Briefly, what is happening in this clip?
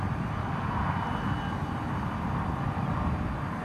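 Electric ducted fan of a radio-controlled Sabre jet model whining in flight.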